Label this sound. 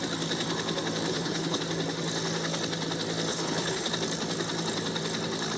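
helicopter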